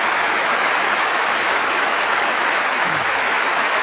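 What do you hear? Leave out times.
A large audience applauding steadily, a dense, even clapping that holds at the same level throughout.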